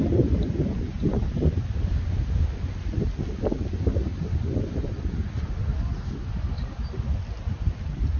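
Outdoor park ambience dominated by a low, uneven wind rumble on a handheld phone's microphone.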